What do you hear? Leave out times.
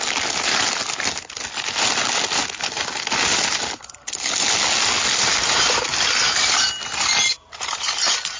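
Clear plastic bag crinkling as hands squeeze and open it, with miniature steel and plastic toy kitchen utensils clinking against each other inside.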